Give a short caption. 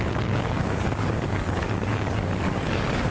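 Quadcopter drone's motors and propellers buzzing steadily, mixed with wind noise on its onboard camera microphone, as it descends to land.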